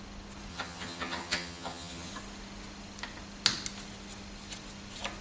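A screwdriver undoing the retaining screw of a carbon brush holder on a C.E.SET washing machine motor: scattered small metallic clicks and ticks, the loudest about three and a half seconds in.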